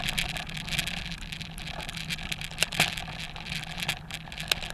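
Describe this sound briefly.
Off-road motorbike engine running steadily as the bike rides a narrow dirt track, with many sharp clicks and knocks from the track and brush.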